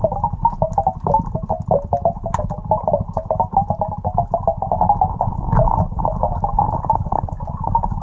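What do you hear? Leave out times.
Muffled underwater gurgling and crackling with a low rumble, heard through a GoPro's waterproof housing.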